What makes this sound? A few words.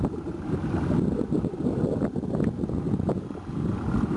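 boat engine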